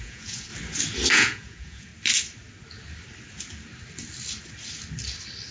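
Small clicks of a plastic tube of spare WDT needles being handled and opened, the loudest about a second in, then a run of light metallic jingling as the thin metal needles are slid out and laid down on a plastic mat.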